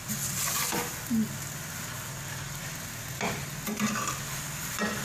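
Rice vermicelli and vegetables sizzling in a stainless steel wok while a long metal spatula stirs them, clinking sharply against the pan about five times.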